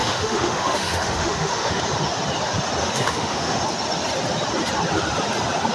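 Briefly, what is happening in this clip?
Water rushing down a waterfall: a steady, even noise with no breaks.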